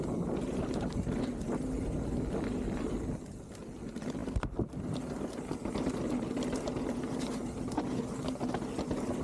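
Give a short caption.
Mountain bike descending a dirt singletrack at speed: a continuous rush of wind on the mic and tyre noise, with a steady hum and scattered knocks and rattles from the trail.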